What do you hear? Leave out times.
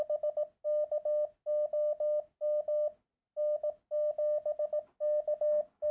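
Morse code sidetone from an Elecraft KX2 transceiver's memory keyer.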